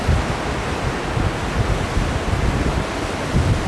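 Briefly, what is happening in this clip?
Atlantic surf washing against shoreline rocks, a continuous rushing noise.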